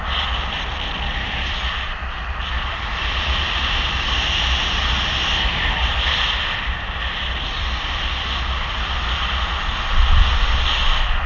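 Wind rushing over the camera's microphone in paraglider flight: a steady noise of moving air, with a stronger gust about ten seconds in.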